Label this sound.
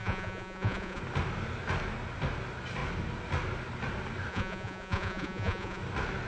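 thumps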